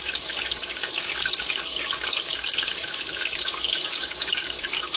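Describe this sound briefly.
Aquarium water trickling and bubbling steadily, with a fine crackle of drips.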